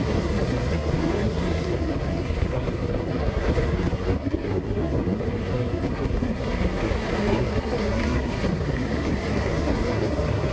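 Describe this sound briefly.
Go-kart engine heard from on board, running under throttle with its pitch rising and falling repeatedly as it accelerates and eases off around the track.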